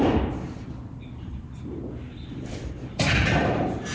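Exertion and movement sounds of a man doing dumbbell chops while holding a single-leg glute bridge on a turf floor. There is a short noisy burst just after the start and a louder, longer one about three seconds in.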